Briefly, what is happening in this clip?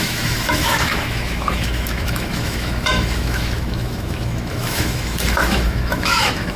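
Duck curry sizzling in a metal pot as a long metal spoon turns the pieces, with scattered scrapes and knocks of the spoon against the pot.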